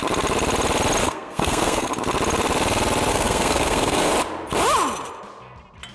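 Impact wrench with a 19 mm socket hammering as it unwinds the screw of a handheld coil-spring compressor, releasing the tension on a new front coil spring. It runs in two long bursts with a short break about a second in, then gives a brief last burst with a whine about four and a half seconds in.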